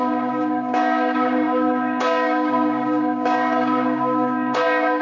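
Large church bell swinging and tolling the hour: five strokes about a second and a quarter apart, each ringing on into the next over the bell's steady hum.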